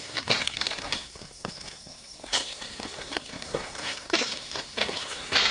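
Footsteps of people walking over rough ground: irregular scuffs and crunches.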